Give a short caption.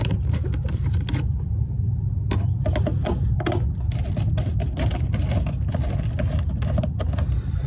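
Screwdriver working worm-drive hose clamps on an intake pipe's rubber coupler, giving a scattered run of small metal clicks and scrapes over a steady low hum.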